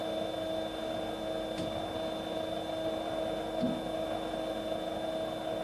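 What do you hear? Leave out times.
Steady machine hum holding several fixed tones.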